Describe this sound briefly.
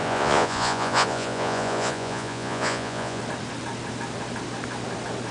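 A person hiccuping and breathing close to the microphone.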